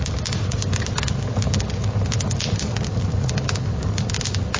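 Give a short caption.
Wood fire with sneakers burning in it, crackling with many sharp pops and snaps over a steady low rumble.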